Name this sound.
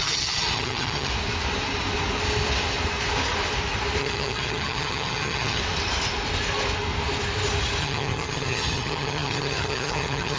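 freight train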